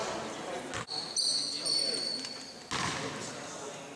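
A basketball bouncing on a gym's hardwood floor, three separate bounces with echo in the large hall, and a brief high squeak in between.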